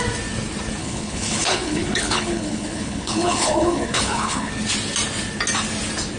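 A steel spatula stirs thick bottle gourd curry in a nonstick kadai over a steady sizzle. A handful of sharp clicks and scrapes come as the spatula knocks against the pan.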